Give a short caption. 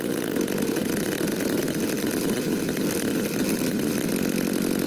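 Two-stroke brush cutter engine with an expansion-chamber exhaust and a pod air filter.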